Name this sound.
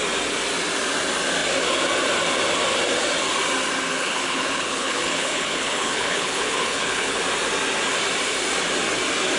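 hair dryer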